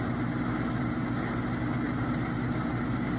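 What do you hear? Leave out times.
Mini rice thresher running with a steady motor drone.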